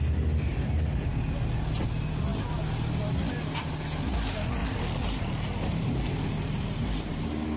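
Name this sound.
car engine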